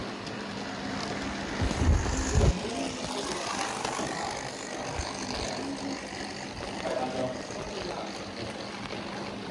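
Model train running along the layout's track past the camera, a steady running hum, with a few low thumps about two seconds in.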